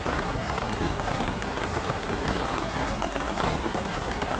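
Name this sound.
rain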